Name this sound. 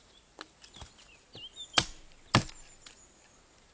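hatchet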